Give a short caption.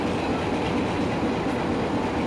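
Passenger train coaches rolling past close by: a loud, steady rumble and clatter of wheels on the rails.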